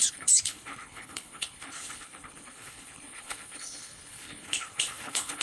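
A dog making short, sharp sounds: a quick run of them at the start, a few scattered ones, then another run about four and a half seconds in.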